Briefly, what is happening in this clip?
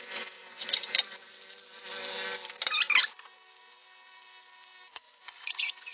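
Rava dosa frying in a nonstick pan: a sizzle over a steady hum of several tones.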